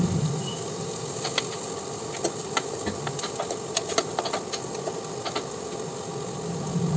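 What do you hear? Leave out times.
Kitchen stovetop cooking: a steady mechanical hum with hiss underneath, and scattered light clicks and taps of utensils against a frying pan as food is added and stirred.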